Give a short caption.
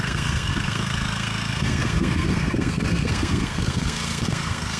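Quad bike (ATV) engine running at a distance, a steady low drone that shifts slightly in pitch as it is ridden.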